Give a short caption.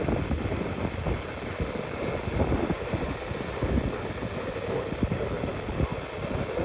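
Weather-band radio's speaker giving a steady hiss of static on 162.400 MHz, with no broadcast coming through.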